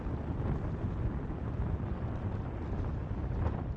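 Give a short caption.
Wind buffeting the microphone over steady road noise from a car driving along a road: a constant low rushing rumble with occasional faint crackles.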